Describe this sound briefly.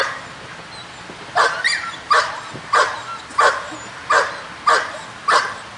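A dog barking in sharp single barks.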